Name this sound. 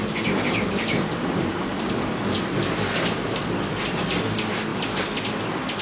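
insect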